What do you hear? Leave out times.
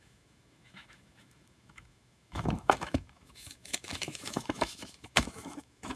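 Hands handling cigars and a cigar box. Scattered light taps and clicks come first as a cigar is laid back among the others.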